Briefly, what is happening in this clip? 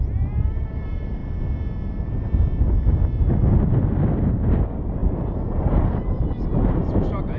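Strong wind rumble on the microphone.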